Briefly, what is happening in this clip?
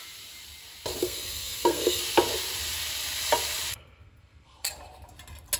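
Food sizzling in a metal wok, with a steady frying hiss.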